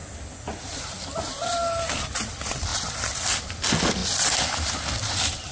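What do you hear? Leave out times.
A chicken gives one short held call.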